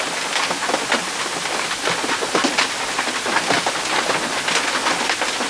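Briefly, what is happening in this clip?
Rain falling on the windshield and body of a 1951 Mercury: a steady hiss with many separate drops tapping through it.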